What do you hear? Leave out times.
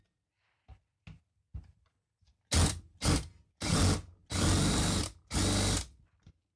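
Cordless DeWalt drill running in about six short bursts.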